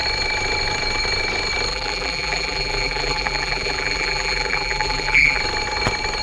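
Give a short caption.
An alarm clock's bell ringing continuously, one steady unbroken ring.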